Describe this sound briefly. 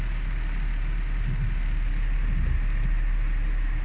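Renault Twingo's four-cylinder petrol engine idling steadily at about 1000 rpm, heard from inside the cabin, with rain pattering on the car.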